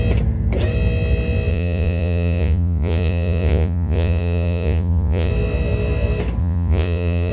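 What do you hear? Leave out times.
QuickJack 5000 portable car lift's electric-hydraulic power unit running as the lift raises the car.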